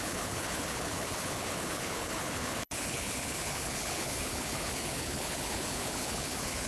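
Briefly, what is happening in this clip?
Waterfalls pouring into rock pools: a steady rush of falling water that shifts in tone abruptly several times as it cuts from one fall to another.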